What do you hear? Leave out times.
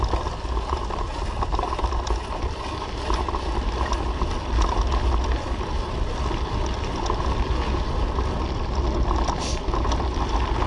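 Mountain bike rolling over a gravel dirt track, heard from a handlebar-mounted camera: wind rumbling on the microphone over tyre noise, with scattered clicks and rattles from the bike.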